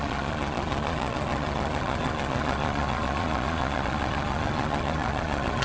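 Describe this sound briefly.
An engine idling steadily.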